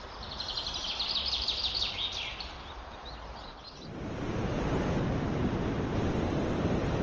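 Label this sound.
ocean waves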